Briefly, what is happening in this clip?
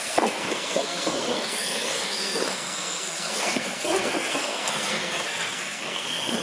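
Radio-controlled monster trucks racing on a concrete floor: their motors whine, rising and falling in pitch, over steady tyre noise, with a few sharp knocks.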